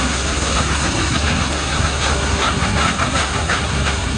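Ready-mix concrete truck running steadily with a low hum while wet concrete pours down its chute, with a run of short scraping clicks about midway.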